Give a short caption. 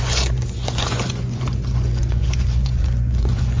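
Dry leaf litter rustling and crinkling as a hand parts the leaves and picks small wild mushrooms, with scattered light clicks over a steady low rumble.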